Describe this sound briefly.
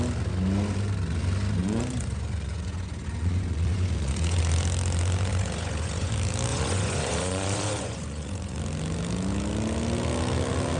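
Engines of stock minivans, trucks and SUVs in a demolition derby revving hard over a steady low drone, pitch climbing, holding and dropping several times as the vehicles accelerate.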